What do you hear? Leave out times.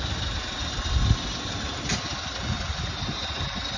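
Kia Stonic 1.0 T-GDI's three-cylinder turbo petrol engine idling quietly and steadily.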